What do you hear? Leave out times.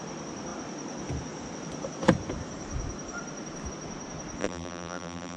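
An insect's steady, high-pitched pulsing trill, with a few sharp knocks.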